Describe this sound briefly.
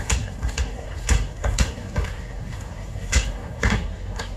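Chocolate Labrador eating and licking from a stainless steel bowl: wet lapping with irregular clicks and knocks of mouth against the metal.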